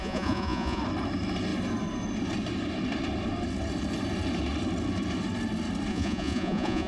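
Loud, steady rumbling roar of a subway train running through a tunnel.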